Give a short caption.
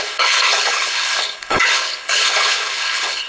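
Steel ladle stirring and tossing puffed rice in a kadai. It comes in repeated sweeps, each opening with a sharp metal scrape and fading into a dry rustle of the grains. The rice is being roasted on low heat until it turns crisp.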